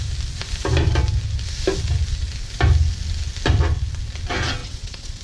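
A metal spatula chopping and scraping sausage on a Blackstone griddle's steel top, about one stroke a second, over the sizzle of the meat frying, with a low rumble underneath.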